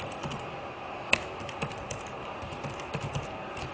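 Computer keyboard keys being typed as a login username and password are entered: a quiet run of light, irregular key clicks, with one sharper keystroke just over a second in.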